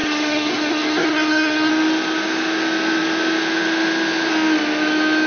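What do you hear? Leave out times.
Prestige Regal 750 W mixer grinder running its juicer jar with carrots.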